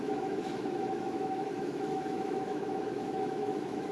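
Steady mechanical drone with a constant mid-pitched hum running through it, unchanging throughout.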